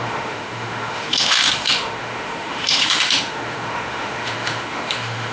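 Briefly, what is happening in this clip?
Clicking and rattling of hard plastic as small plastic balls are pushed into a toy ball-shooting revolver's loader and the gun is handled.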